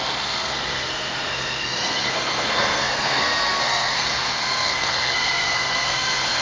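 Wltoys V912 radio-controlled helicopter in flight: the whine of its brushless main-rotor motor and the noise of its rotor. A few faint tones drift slowly in pitch, and the sound grows louder from about one and a half seconds in as the helicopter comes closer.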